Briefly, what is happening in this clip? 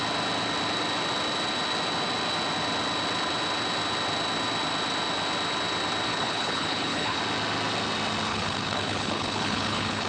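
Helicopter running steadily: a constant high whine over a dense engine and rotor hum, holding the same pitch throughout.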